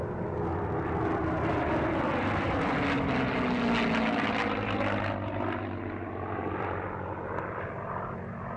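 A P-51D Mustang and a P-38 Lightning flying low overhead together, their piston V-12 engines and propellers droning. The sound builds to its loudest about three and a half seconds in, the engine pitch drops as they pass, and then it eases as they move away.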